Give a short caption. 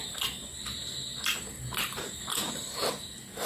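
Eating by hand: fingers mixing rice and pulling fried fish apart on a plate, with chewing and mouth smacks, heard as frequent short sharp clicks and smacks over a faint steady high-pitched tone.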